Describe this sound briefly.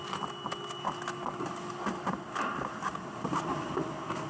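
Yellow plastic containers clicking and clattering in quick, irregular knocks as gloved hands flip, fan and stack them.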